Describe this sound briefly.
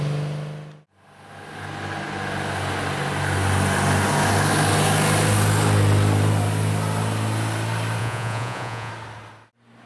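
Classic sports car engines driving by one after another, each growing louder as the car approaches and passes. The sound cuts off abruptly between cars.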